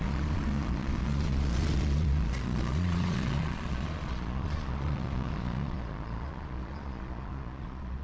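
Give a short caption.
Street traffic: motor vehicles passing with a steady rumble.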